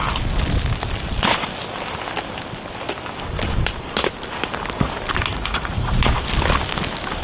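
Small branch ends being snapped by hand for fire kindling: a run of sharp, separate cracks, the loudest about a second in and a cluster more in the second half, with rustling of the twigs between.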